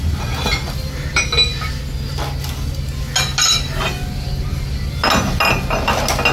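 Metal tools and parts clinking and clanking against each other, a few separate knocks and then a quick run of them in the second half, over a steady low hum.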